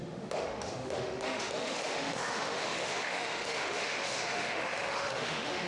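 Audience applauding in a hall: a few separate claps about half a second in swell into steady applause, which thins out near the end.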